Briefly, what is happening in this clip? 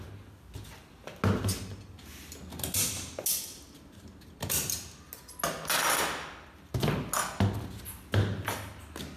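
Scissors snipping corrugated cardboard while the cardboard is handled and laid against the rim of a clear plastic container: irregular clicks, snips and taps, with a few longer scraping rustles.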